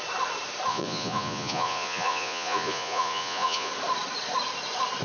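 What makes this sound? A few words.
bird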